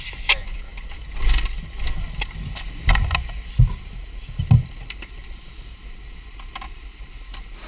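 Low road rumble inside a moving vehicle's cabin, with scattered knocks and rattles, the strongest about four and a half seconds in.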